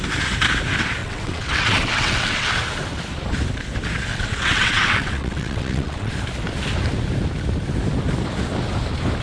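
Wind buffeting the microphone of a skier moving fast downhill, with the hiss of skis scraping over groomed snow, loudest on turns about one and a half seconds in and again around four and a half seconds in.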